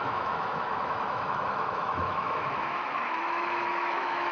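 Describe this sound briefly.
Dubbed steam locomotive sound: the running noise of a passing steam train.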